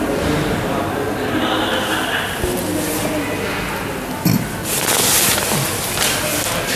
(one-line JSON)
{"title": "Calle Marx, Madrid, España - Faculty cafeteria (dinamic sound)", "date": "2018-11-29 19:15:00", "description": "This audio shows a walk through the faculty cafeteria.\nYou can hear:\n- Footsteps of the corridors before entering the cafeteria.\n- Door sound\n- Bustle of people\n- Laughter\n- Sound of glasses, plates, chairs crawling...\nGear:\nZoom h4n\n- Cristina Ortiz Casillas\n- Erica Arredondo Arosa\n- Daniel Daguerre León\n- Carlos Segura García", "latitude": "40.55", "longitude": "-3.70", "altitude": "724", "timezone": "Europe/Madrid"}